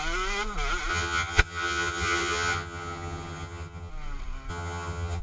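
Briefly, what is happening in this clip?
KTM 65 SX's 65 cc two-stroke single-cylinder engine being ridden hard off-road, its pitch climbing and dropping again and again as the throttle is worked through the gears.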